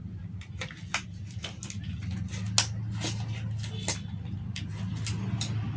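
Disposable examination gloves being pulled onto the hands, the thin rubber giving a scatter of small snaps and crinkles, the sharpest about three seconds in, over a steady low hum.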